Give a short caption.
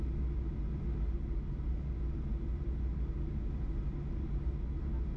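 Cabin noise inside a Boeing 737-800 taxiing after landing: a steady low rumble from the CFM56 engines at low power and the airframe rolling, with a few faint steady tones above it.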